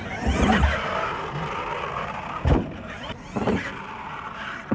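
Scale RC monster truck's motor whining up and down as it is throttled, with several sharp knocks as the truck tumbles and hits the dirt.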